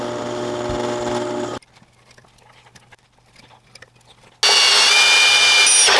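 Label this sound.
drill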